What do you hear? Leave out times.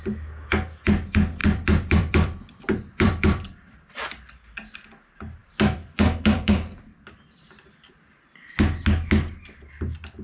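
Hammer blows on a hand tool knocking back the lock tabs on the crown wheel bolts of a Mini A-series differential. The differential is clamped in a bench vice. The sharp metallic taps come in quick runs of several blows, with short pauses between the runs.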